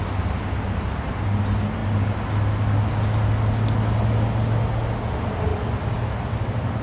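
Steady rumble of road traffic with a low hum, swelling a little about one and a half seconds in and easing again near the end.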